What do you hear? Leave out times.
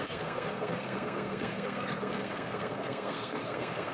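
LG front-loading washing machine drum turning wet towels with its door open: the motor hums steadily while water sloshes in the drum.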